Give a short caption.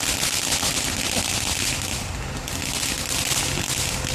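Ground firework fountain spraying sparks with a dense hissing crackle.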